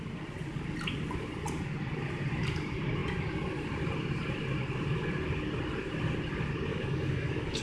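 Thick dark soy sauce poured from a large can into a glass measuring cup, with a faint trickle of liquid and a few light clicks, over a steady low rumble.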